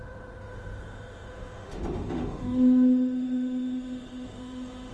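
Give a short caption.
Electric-hydraulic pump of a roll-off dumpster trailer running with a steady whine as the tilted bed lets the steel dumpster down.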